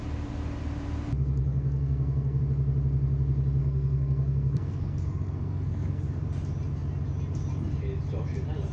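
Diesel engine of an Irish Rail 29000 class railcar heard from inside the carriage as the train pulls away: the low engine drone steps up louder about a second in, then settles to a slightly quieter steady drone about four and a half seconds in as the train gets moving.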